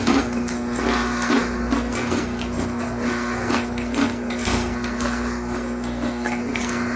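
Crinkle-cut potato chips crunching as two people chew them: irregular faint crunches, a few louder ones in the first half, thinning out later.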